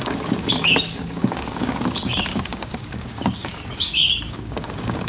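A small bird chirping over and over, short high two-part notes that drop in pitch, about one every second and a half. Light rustling and clicks run beneath as a hand moves through leafy vines.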